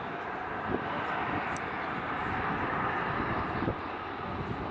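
The twin CFM56-3 turbofan engines of a Boeing 737-300 freighter running at low thrust as the jet taxis and turns onto the runway. The jet noise is steady and swells slightly in the middle.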